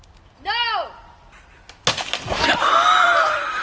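A single rising-and-falling cry, then about two seconds in a sudden loud splash as a person falls off a log into a shallow creek, followed by water sloshing and splashing as they flounder, with a voice over it.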